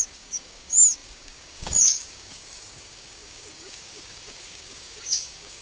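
A bird giving short, high-pitched squeaky chirps, each a quick rise and fall in pitch: three within the first second, a louder one with a sharp click about two seconds in, and a single chirp a little after five seconds.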